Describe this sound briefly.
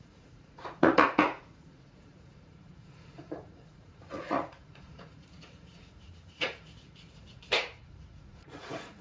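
Wooden blocks, boards and a metal rod being handled and set down on a workbench top: irregular knocks and clatter.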